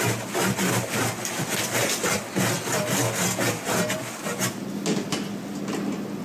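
Hand saw cutting through the trunk of a small Christmas tree in quick back-and-forth rasping strokes, which stop about four and a half seconds in.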